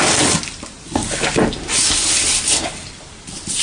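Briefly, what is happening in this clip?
Plastic poly mailer bag being torn open and crinkled by hand, in irregular bursts of rustling and crackling.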